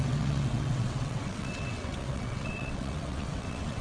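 A vehicle engine drones steadily and drops away about a second in, leaving a broad rushing noise. A few short high beeps sound near the middle.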